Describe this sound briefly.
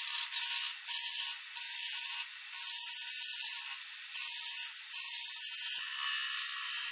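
Gouge cutting a spinning segmented walnut-and-resin bowl blank on a wood lathe, a harsh scraping cut.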